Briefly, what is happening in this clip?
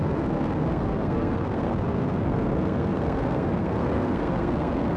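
Loud, steady in-flight noise of a Multiplex EasyStar foam RC plane, heard from an action camera mounted on it: a rush of airflow and the plane's electric pusher motor and propeller, unchanging throughout.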